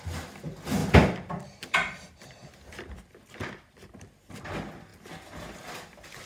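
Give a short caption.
Hands kneading and pressing slime on a tabletop: irregular small sticky pops and soft knocks.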